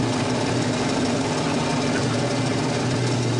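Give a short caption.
Drill press motor running steadily while drilling a hole in steel angle iron.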